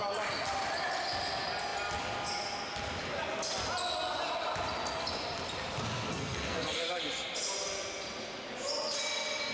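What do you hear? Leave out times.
A basketball being dribbled and bouncing on a hardwood gym floor during play, with players' voices and shouts echoing through a large hall.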